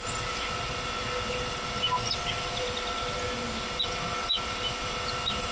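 Female red-winged blackbird giving short chip calls, about eight single notes spaced out over several seconds, over a steady background hum.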